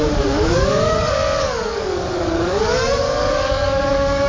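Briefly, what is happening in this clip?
Racing quadcopter's four brushless motors (XHover XH2204 2300KV) whining, their pitch rising and falling with throttle.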